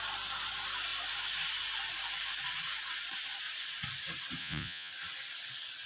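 Steady sizzle of straw mushrooms and chopped vegetables frying in sauce in a hot steel wok, with a metal ladle stirring and knocking against the wok a few times near the end.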